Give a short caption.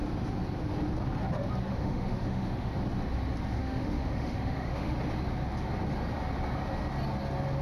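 Electric train running, heard from inside the passenger car: a steady rumble of wheels on rail.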